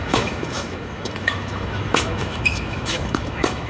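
A tennis rally on a hard court: a tennis ball struck by rackets and bouncing. There are two loud, sharp racket hits, about a third of a second in and near the end, with fainter pops in between from the ball's bounces and the far player's return.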